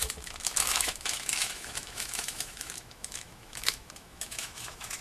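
Clear plastic packaging crinkling as hands open it and pull out a stack of paper. The rustling comes in quick crackly bursts, densest in the first second and thinning out after that.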